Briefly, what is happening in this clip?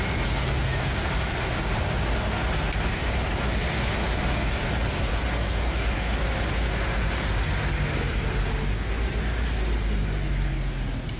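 Car engine and road noise heard from inside the cabin while driving, the engine note rising and falling several times as the car speeds up and slows down.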